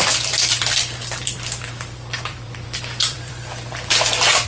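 Crinkly paper rustling in two bursts, one at the start and another about four seconds in, with a few light clicks between: baking paper on a roasting tray being handled.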